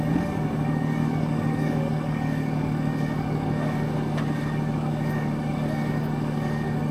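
Large diesel engine of a heavy port container-handling vehicle running steadily: a deep, even hum that settles slightly lower about half a second in.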